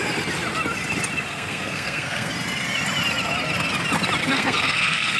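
Battery-powered children's ride-on toy cars driving over brick paving: a steady rumble of hard plastic wheels and small electric motors.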